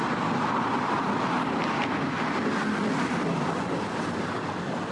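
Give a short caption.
Union Pacific freight train's cars (tank cars, empty bulkhead flatcars and autoracks) rolling past, steel wheels running on the rails in a steady rumble.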